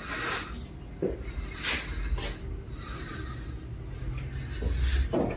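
Irregular footsteps and scuffs on a concrete floor, with rubbing and knocking from a handheld camera, and the filmer breathing audibly about every two to three seconds.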